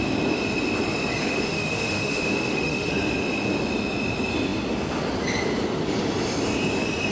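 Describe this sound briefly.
R160 New York City subway train pulling into the station: a steady rumble of wheels on rail.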